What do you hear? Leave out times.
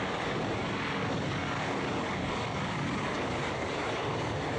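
Boeing 737 freighter's twin jet engines at takeoff power, a loud steady roar through the takeoff roll up to rotation, with a faint high whine above it.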